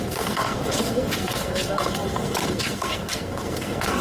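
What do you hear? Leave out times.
A one-wall handball rally.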